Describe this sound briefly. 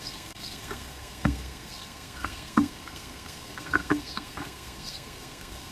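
House sparrows feeding on seed on a wooden seat close by: scattered sharp taps of pecking, some in quick pairs and clusters, with faint high bird chirps now and then.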